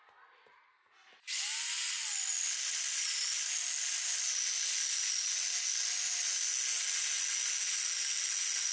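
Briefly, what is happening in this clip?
Angle grinder fitted with a chainsaw adapter, its chain sawing through a log.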